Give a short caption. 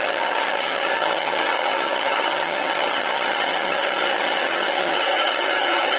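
Indexable end mill with APMT 1003 carbide inserts cutting a metal block on a CNC mill: a steady, even scraping cut with several steady ringing tones in it. It is a slow-feed finishing pass.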